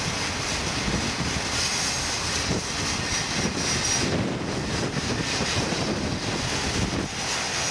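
BNSF intermodal freight cars carrying highway trailers rolling past close by: a steady rumble and rush of steel wheels on the rails.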